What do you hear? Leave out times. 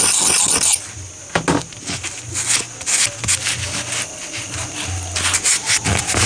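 Small hand file scraping a metal hex nut in rapid back-and-forth strokes.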